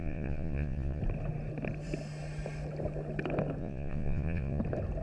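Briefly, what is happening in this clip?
Scuba diver breathing through a regulator underwater, heard through a helmet camera's housing.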